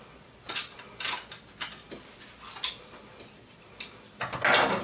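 Light metallic clicks and clinks of a hand plane's metal parts being handled and taken apart, spaced irregularly, with a louder clank near the end.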